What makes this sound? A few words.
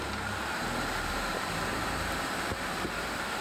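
car engine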